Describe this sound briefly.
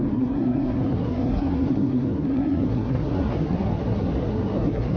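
Radio-control model airplane engine running in flight, heard close from the airframe, turning a 12-inch propeller.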